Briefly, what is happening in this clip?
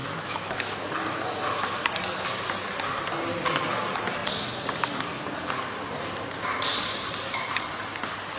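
Table tennis balls clicking sharply off paddles and tables at irregular intervals, over a steady background of voices chattering.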